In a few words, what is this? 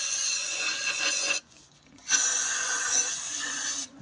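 spray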